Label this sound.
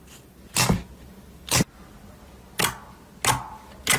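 slime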